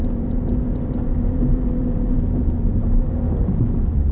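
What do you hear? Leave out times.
Camper van cab noise while driving on a wet road: a low rumble of engine and tyres with a steady engine drone.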